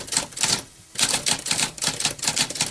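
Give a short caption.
Typewriter typing.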